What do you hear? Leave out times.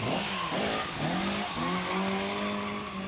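Rally car engine driven hard, its revs repeatedly climbing and falling back as the driver accelerates, shifts and lifts, over a steady high hiss of tyre noise.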